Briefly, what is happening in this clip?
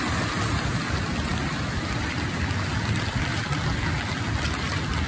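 Steady noise of heavy rain and floodwater running along a street.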